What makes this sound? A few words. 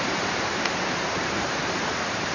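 wind and rain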